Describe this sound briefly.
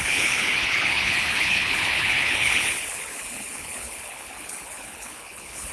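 Mississippi River water rushing over a low dam, a steady hissing rush that swells louder and fades back a few times.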